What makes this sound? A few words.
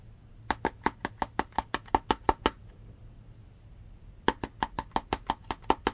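tapping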